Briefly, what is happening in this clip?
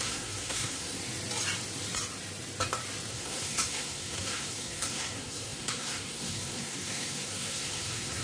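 Whole raw shrimp sizzling in hot oil in a wok, stir-fried with a metal spatula that scrapes and clacks against the pan at irregular moments over a steady frying hiss.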